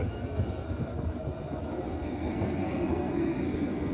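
Alstom Citadis low-floor electric tram running past on wet rails, growing louder as it nears, with a faint steady high whine over the rolling noise.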